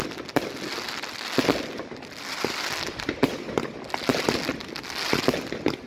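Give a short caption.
Evolution Fireworks 'Mayhem' 150-shot firework cake firing a continuous barrage of rapid, overlapping launches and bursts, with no break.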